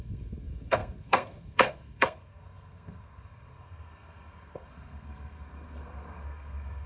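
Four quick hammer blows on a wooden board, about half a second apart, as if driving a nail.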